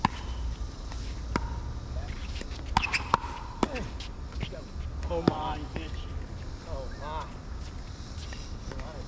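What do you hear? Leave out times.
Pickleball paddles striking the hard plastic ball in a doubles rally.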